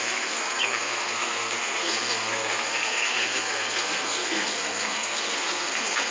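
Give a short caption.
Steady outdoor ambience: an even background hiss with short, faint high chirps scattered through it, typical of insects and small birds around a screened enclosure.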